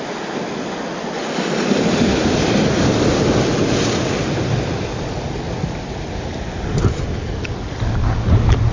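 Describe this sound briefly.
Surf washing in over jetty rocks.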